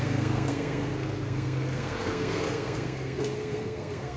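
A motor vehicle engine running steadily, with a sharp click near the end.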